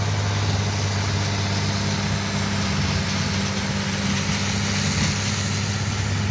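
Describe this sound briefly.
Farmall 1066 tractor's diesel engine running at a steady speed while driving a rotary mower through grass, giving an even low drone.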